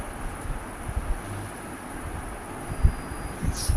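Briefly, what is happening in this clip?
Low rumbling background noise with scattered soft thumps, picked up by an open microphone on a video call.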